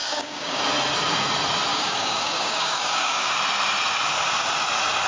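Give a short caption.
CNC plasma cutter torch cutting thick steel plate, powered by a Huayuan plasma power source: a steady, loud hiss of the arc and compressed air.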